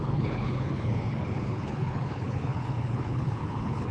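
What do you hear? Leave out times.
Buses driving past close by.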